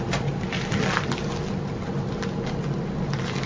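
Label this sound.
plastic bag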